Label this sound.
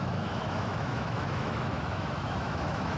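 traffic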